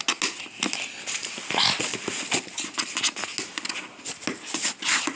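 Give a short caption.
Fingers picking at and peeling packing tape off the edge of a microphone box: scattered scratches and clicks with a few short tearing rips.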